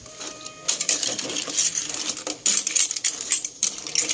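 Clam shells clinking and clattering against a metal ladle and the metal pot as the halaan and chili leaves are stirred, in a run of irregular sharp clicks.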